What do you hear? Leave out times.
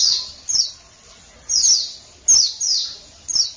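Female white-eye (pleci) calling.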